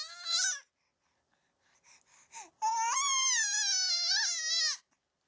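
A 4-month-old baby's high-pitched, cry-like vocal noises. A wavering call lasts about a second at the start, a few faint short sounds follow, and a louder call of about two seconds comes just after the middle.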